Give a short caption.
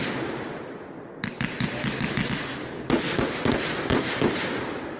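A 309-shot consumer firework cake (Corona Liquidator) firing.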